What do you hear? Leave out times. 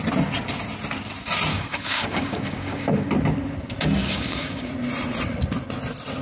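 Plastic wiring-harness clips and electrical connectors being unclipped and pried loose inside a car door: scattered clicks, snaps and rattles, over a low steady hum.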